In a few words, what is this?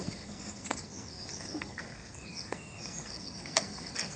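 birds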